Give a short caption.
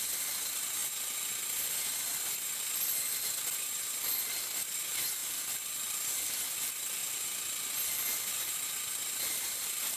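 Bandsaw running steadily while it cuts slots into a wooden board.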